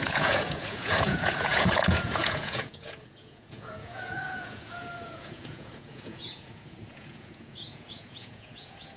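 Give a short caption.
Mustard greens being handled and torn into an aluminium bucket.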